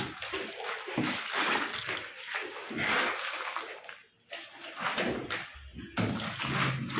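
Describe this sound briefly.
Wet plaster of Paris slurry with sisal fibre being spread and patted by a gloved hand in a mould: irregular wet sloshing and slapping strokes with short pauses.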